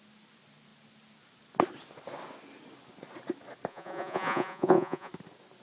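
Handling noise as the terrarium's glass front is opened and the phone is moved inside: a sharp click about two seconds in, then scattered clicks, scraping and rustling, loudest around five seconds in.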